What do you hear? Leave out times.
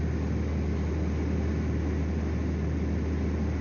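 A small single-engine propeller airplane's engine and propeller running at a steady cruise, heard loud from inside the cockpit as an unbroken low drone with a hiss of airflow over it.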